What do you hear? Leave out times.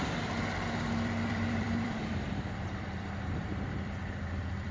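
Zanello tractor's diesel engine running while towing a loaded hopper trailer.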